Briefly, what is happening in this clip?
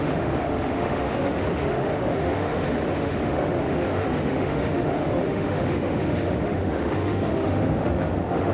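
Street traffic with a low engine drone.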